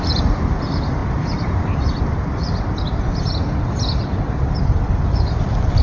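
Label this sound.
bird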